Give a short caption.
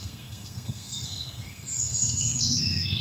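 Wild songbirds chirping and singing.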